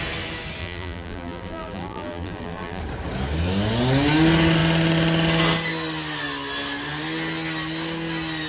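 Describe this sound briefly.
Street noise at a fire scene.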